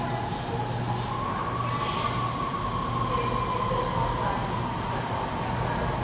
city noise subway station
Some city noise recorded in a not very busy subway station in Shenzhen, China.
automatic-door, broadcast, city-noise, field-recording, subway, train